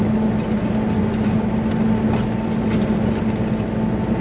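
2018 Coachmen Leprechaun Class C motorhome driving slowly, heard from inside the cab: a steady engine hum with light rattles.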